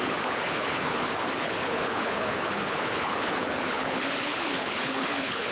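Running water cascading over rocks, a steady rushing hiss.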